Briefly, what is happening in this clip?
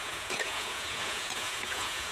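Sliced beef frying in a metal wok, with a loud, steady sizzle as it is stirred.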